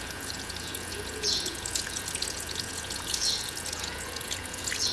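Water poured onto a plastic pump control-panel housing, running through it and splashing and dripping onto a concrete floor.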